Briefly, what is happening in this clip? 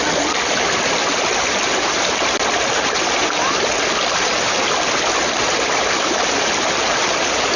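Spring-fed brook babbling steadily: an even, continuous rush and gurgle of running water, with a few brief sharper splashes.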